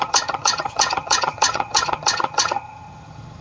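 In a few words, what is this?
snowmobile engine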